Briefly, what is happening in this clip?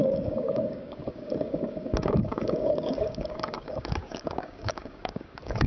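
Muffled underwater sound through a camera's waterproof housing: water sloshing and gurgling in uneven swells, with irregular knocks and clicks.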